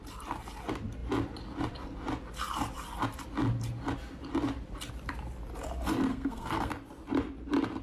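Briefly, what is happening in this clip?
Chewing and crunching of packed white snow ice, a steady run of short crunches.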